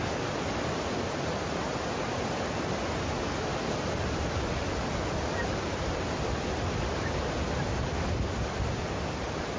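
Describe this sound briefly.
Steady rush of a waterfall's falling water.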